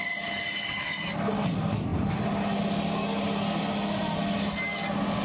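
Band saw running with a steady hum as its blade cuts through fish, with a high whine rising and falling as the pieces are pushed through.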